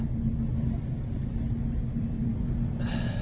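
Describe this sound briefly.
Crickets chirping steadily in the grass, a rapid, evenly spaced run of high chirps, over a steady low hum.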